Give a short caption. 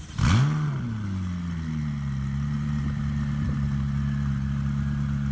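McLaren 570S's 3.8-litre twin-turbo V8 exhaust.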